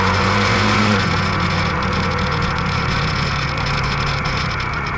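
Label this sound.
motorcycle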